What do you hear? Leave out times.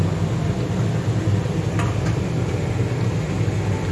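Steady low rumble from a gas stove under a large pan of braised ribs simmering.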